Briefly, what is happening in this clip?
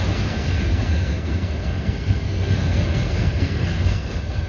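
Freight train cars (gondolas, covered hoppers and tank cars) rolling past: a steady heavy low rumble with rapid wheel clatter on the rails and a thin steady high whine above it.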